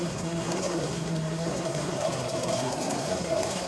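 Rally car engine heard from inside the cabin, running under load at fairly steady revs along the stage, over a steady rush of road noise.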